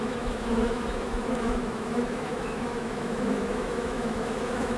Soundscapes > Nature
In the bee box2- swarm of bees stereo
Very close to the beehive... Only got one stitch :-) "sum, sum, sum" Some birds in the background.